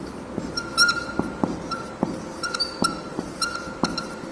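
Marker pen squeaking on a whiteboard as words are written, a run of short squeaks about two or three a second, with light taps of the tip between strokes.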